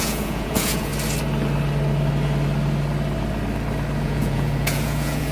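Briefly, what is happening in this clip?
Small engine of a compact tracked loader idling steadily under gravel being shoveled into a drain trench.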